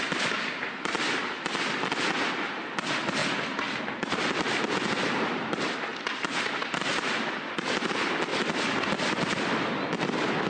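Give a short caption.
Aerial fireworks display: a rapid barrage of shell bursts and crackling.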